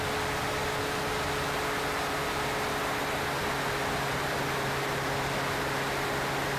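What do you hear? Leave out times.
RC model Air Tractor's motor and propeller running steadily in flight, heard from the plane itself under a heavy rush of wind noise.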